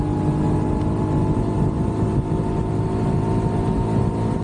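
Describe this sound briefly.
Small motorcycle's engine running at road speed. Its note falls as the bike slows.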